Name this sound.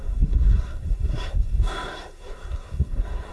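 cylinder liner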